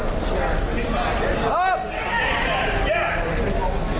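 A voice shouting once, about two seconds in, over steady crowd chatter in a gym.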